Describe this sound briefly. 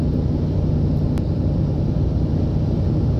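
Steady low rumble of road and engine noise inside a moving car's cabin.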